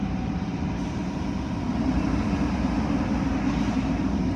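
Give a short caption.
Automatic tunnel car wash heard from inside a car: a steady drone of wash machinery with a held whine.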